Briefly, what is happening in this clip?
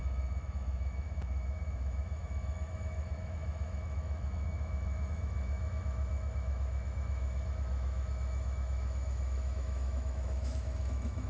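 Two Renfe class 333 diesel locomotives running together at the head of a freight train.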